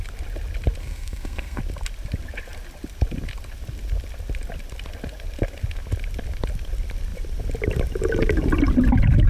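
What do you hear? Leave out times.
Underwater sound picked up by a submerged camera: a low water rumble with scattered faint clicks.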